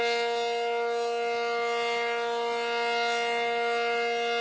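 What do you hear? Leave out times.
ACA Cyclone 125 electromechanical tornado siren sounding a steady alert tone at full pitch, held level with slight slow swells in loudness, during its monthly test.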